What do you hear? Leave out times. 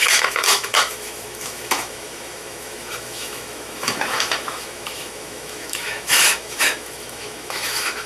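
Crafting supplies handled on a worktable: a few sharp clicks and taps.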